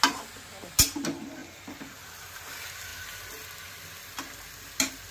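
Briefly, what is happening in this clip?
Flat metal spatula scraping and clanking against a metal kadai while stirring chicken and onions frying in it, with a steady sizzle underneath. There are a handful of sharp clanks.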